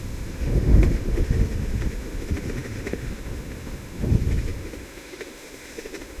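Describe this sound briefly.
Low rolling rumble of a sled dog racing rig travelling fast over a wet dirt trail behind a husky team, mixed with wind buffeting the microphone.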